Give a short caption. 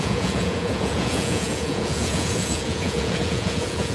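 Freight train tank cars rolling past, their wheels clicking over rail joints, with a steady whining tone running underneath.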